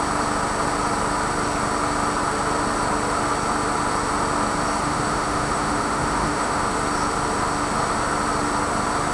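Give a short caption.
Steady background hiss with a constant low hum and no distinct sounds: the recording's noise floor.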